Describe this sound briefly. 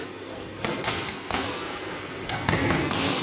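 Boxing gloves smacking into focus mitts in quick combinations: about ten sharp hits, several in rapid twos and threes, with short gaps between the combinations.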